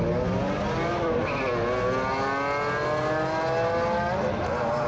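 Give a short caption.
A car and a pickup truck launching down a drag strip side by side, their engines revving up hard through the gears.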